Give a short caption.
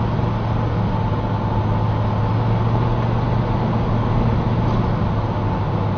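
Jeep engine running steadily under load as it climbs a mountain road, a low drone that shifts a little in pitch, with tyre and road noise. Heard from a camera mounted on the hood.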